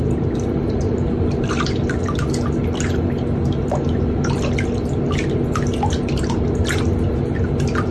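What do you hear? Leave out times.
Many small, irregular clicks and ticks over a steady low hum.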